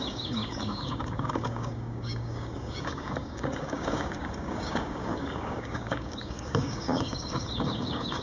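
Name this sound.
bird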